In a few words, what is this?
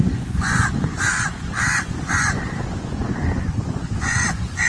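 bird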